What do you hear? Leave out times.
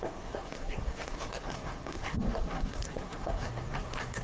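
Close-up biting and chewing of crunchy grey slate chunks.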